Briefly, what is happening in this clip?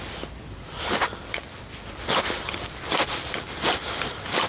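Knife blade whittling a small piece of wood into a thin, flat wedge.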